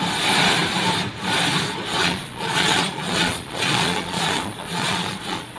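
Dual-layer zebra roller blind being lowered by hand-over-hand pulls on its bead chain, the chain rasping through the clutch mechanism in about eight rhythmic strokes, roughly two a second, stopping shortly before the end.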